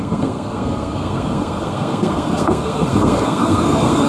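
British Rail Class 450 electric multiple unit running into the platform, growing louder as it approaches, with a steady whine from its drive and a few sharp wheel clacks over the track about halfway through.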